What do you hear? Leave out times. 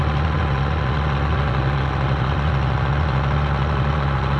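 Dynahoe 160 backhoe's engine running steadily while the front loader bucket is raised and lowered on its hydraulics.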